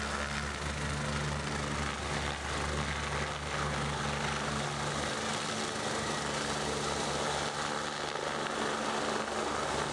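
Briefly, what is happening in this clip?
Twin-turbine BK 117 air-ambulance helicopter taking off and flying over, its rotor and turbines running loud and steady.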